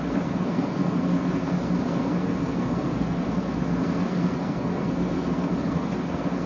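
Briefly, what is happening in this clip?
A heavy diesel engine running steadily at low revs, a constant hum with no revving, heard from inside an excavator cab.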